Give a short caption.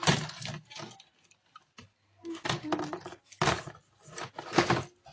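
Rummaging: a string of short knocks, clicks and rustles as things are picked up and moved around while someone looks for a fresh roll of sellotape.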